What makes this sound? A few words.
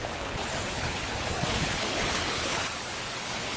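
forest ambience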